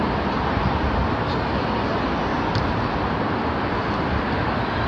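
Steady traffic noise from the road overhead, an even rumble that does not change, with two faint short knocks about one and a half and nearly three seconds in.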